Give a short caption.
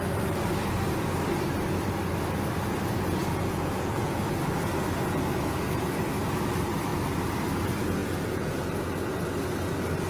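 Helicopter engine and rotor running, heard from inside the cabin with the door open: a steady, loud, dense noise with a faint high whine.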